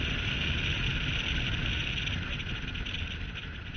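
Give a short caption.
KTM 390 Adventure's single-cylinder engine under way.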